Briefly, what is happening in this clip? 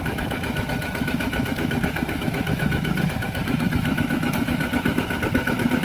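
Single-cylinder diesel engine of a Kubota RT120 two-wheel walking tractor running steadily with a rapid, even firing beat as it works through paddy mud.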